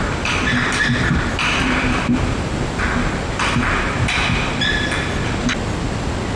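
Table tennis rally: the ball clicking off the bats and the table in an irregular rhythm, with the sharpest hit about two and a half seconds in.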